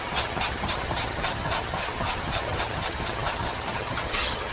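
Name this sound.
marker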